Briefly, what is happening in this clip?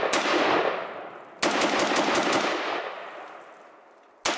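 Semi-automatic 5.56 NATO CETME LC carbine firing a string of about a dozen single shots at an uneven pace, each with a long echoing tail.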